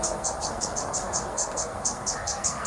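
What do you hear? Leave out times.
Background animal chirping.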